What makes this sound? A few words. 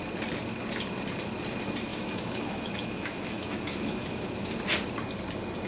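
dog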